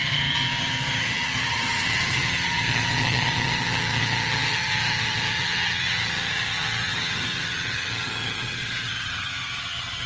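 Nissan 300ZX Z32's turbocharged V6 idling steadily, with a faint high tone slowly drifting down in pitch; the sound fades away over the last few seconds.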